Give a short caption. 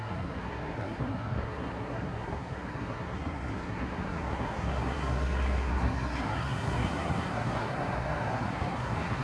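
Passenger train moving alongside the platform.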